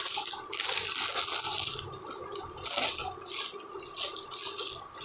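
Clear plastic packaging crinkling and rustling in irregular bursts as packed garments are handled and moved about.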